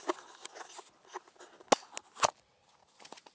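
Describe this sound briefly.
Handling noise on the recording device's microphone: rustling and scraping with several sharp knocks and clicks, as the device is picked up and covered.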